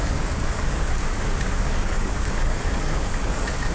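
Water and sake simmering around snapper heads in a wok: a steady, faint bubbling crackle with scattered small ticks.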